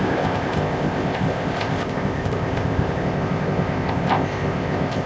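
Ramen broth simmering in a frying pan with vegetables, a steady bubbling hiss, with a few faint light clicks as the noodles are stirred and lifted with chopsticks.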